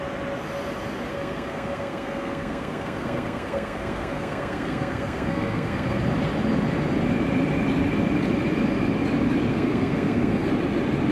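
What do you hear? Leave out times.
Moskva-2020 metro trains moving through an underground station: one pulling out and another arriving, their wheels rumbling on the track.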